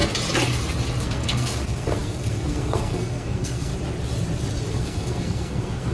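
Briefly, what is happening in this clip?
Steady low hum in a kitchen, with scattered clinks, knocks and scrapes of metal utensils against pots.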